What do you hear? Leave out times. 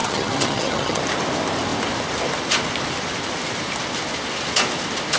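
Steady rain falling.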